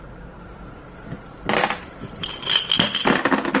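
Small metal trinkets rattling and clinking against a glass jar as it is tipped and shaken to pour them out: a short clatter just before two seconds in, then a quick run of clinks with some ringing near the end.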